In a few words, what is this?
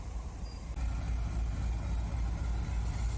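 diesel locomotive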